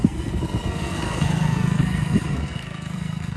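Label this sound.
motorcycle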